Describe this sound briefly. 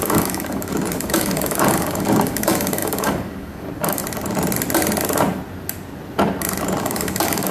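Setting sliders of a de Colmar arithmometer being pushed along their brass slots, giving a run of small, irregular metallic clicks as each slider steps through its positions. The sliders are being set to 9 to check that they run without too much drag.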